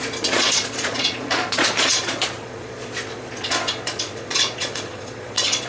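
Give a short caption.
Popcorn kernels popping in hot oil inside a lidded stainless steel pot, the pops knocking against the pot and its glass lid.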